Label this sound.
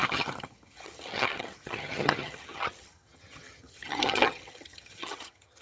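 footsteps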